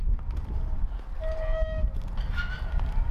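Wind rumbling and buffeting on the microphone, with a few short high squeaky tones around the middle and a faint drawn-out tone near the end.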